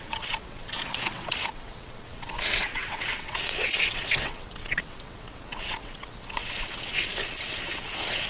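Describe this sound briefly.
A thin stream of water poured over a large faceted blue gem held in the hand, pattering and trickling off it onto wet soil.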